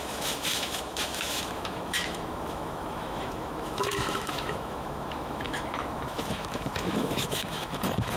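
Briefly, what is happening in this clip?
Scattered light crackles and snaps of dry leaves and twigs on a forest floor.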